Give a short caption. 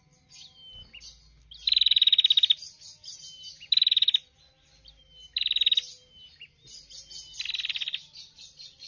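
Female prenjak (prinia) calling.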